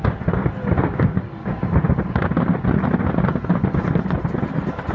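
Fireworks display: aerial shells bursting in quick succession, a dense run of overlapping bangs and crackling.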